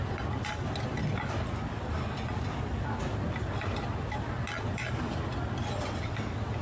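Metal serving spoon scraping and knocking against the inside of a clay mortar as papaya salad is scooped out, a string of irregular sharp clicks over steady background noise.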